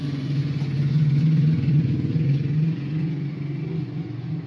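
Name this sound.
engine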